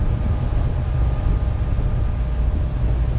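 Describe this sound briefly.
Boat engine running steadily under way while trolling, with a low rumble and the rush of the wake and wind.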